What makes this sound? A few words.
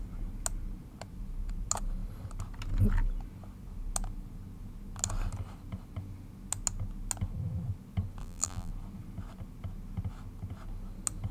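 computer mouse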